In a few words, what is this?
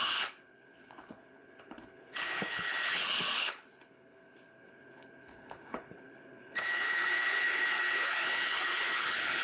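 cordless drill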